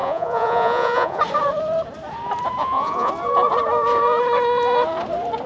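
Several chickens calling, with overlapping drawn-out and clucking notes that die away about five and a half seconds in.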